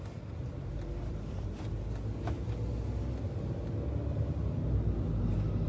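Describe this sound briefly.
Car driving, heard from inside.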